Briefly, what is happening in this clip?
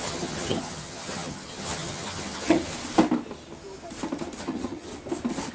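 Small Lego Technic two-wheeled toy rolling and spinning on a wooden floor.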